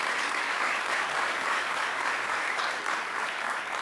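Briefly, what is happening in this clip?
Audience applauding.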